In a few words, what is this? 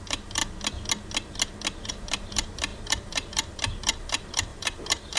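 chess clock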